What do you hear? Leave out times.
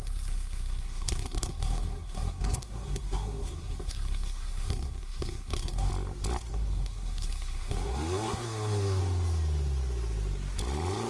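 Citroen DS3's 1.6 THP turbocharged four-cylinder petrol engine through a Milltek non-resonated cat-back exhaust.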